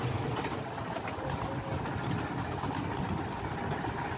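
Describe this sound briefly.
Miniature steam railway train running, heard from a passenger carriage: steady rolling noise of the wheels on the rails with frequent short clicks and knocks, starting inside a tunnel.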